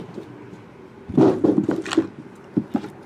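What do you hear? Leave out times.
Shrink-wrapped trading-card boxes being handled and set down on a table.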